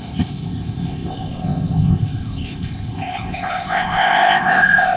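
A rooster crowing once, starting about three seconds in: a single long call of about two seconds that drops in pitch at its end.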